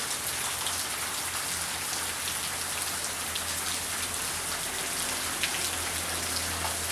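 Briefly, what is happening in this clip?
Heavy rain falling steadily, with scattered sharp ticks of individual drops hitting a surface.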